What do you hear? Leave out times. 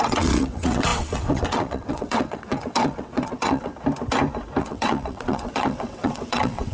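6 hp Witte hit-and-miss engine running.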